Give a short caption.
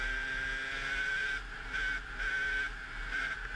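KTM 125 EXC two-stroke enduro engine revving under way, its pitch climbing through each gear and dropping sharply at the shifts, several times over, with brief throttle lifts in between.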